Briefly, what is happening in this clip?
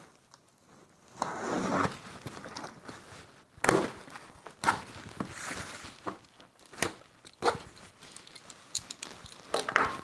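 A taped cardboard shipping box being opened by hand: rustling and scraping of cardboard and packing tape, broken by scattered sharp knocks and taps.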